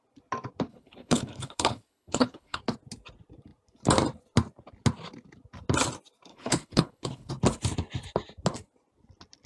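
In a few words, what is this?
PVC pipe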